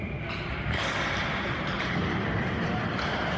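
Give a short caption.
Ice hockey play in a rink: skates on the ice and sticks clicking against the puck.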